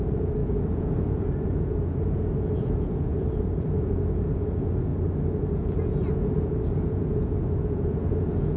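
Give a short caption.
Steady cabin noise of an Airbus A220-300 in flight, heard at a window seat over the wing: a loud, even rumble of its Pratt & Whitney PW1500G geared turbofans and the airflow, strongest at low pitch and without change.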